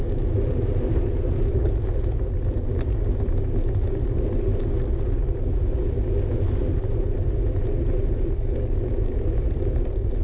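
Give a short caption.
Mountain bike ridden at speed: a steady, loud rumble of wind on the camera microphone and tyre noise, with light scattered rattles.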